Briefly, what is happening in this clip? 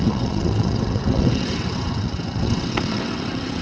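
Small single-cylinder model-aircraft engine converted from glow fuel to petrol, running steadily as the radio-controlled plane taxis on grass.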